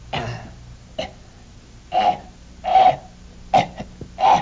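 A hoarse puppet-character voice making a string of short coughs and wheezing grunts, about one a second.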